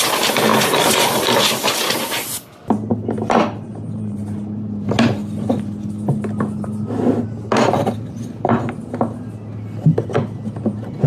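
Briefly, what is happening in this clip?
A hand-held power tool working wood, running under load with its pitch wavering.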